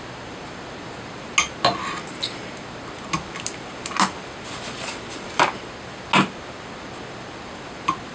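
Scattered clicks and taps of small metal fly-tying tools, a whip finisher and scissors, handled at the vise: about nine short, irregular clicks, with a last one near the end as the scissors come to the fly.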